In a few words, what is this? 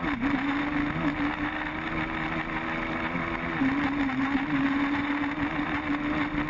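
ATV engine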